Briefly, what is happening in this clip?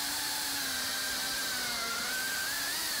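FPV quadcopter's brushless motors and propellers whining, the pitch rising and falling with the throttle, heard close from on board.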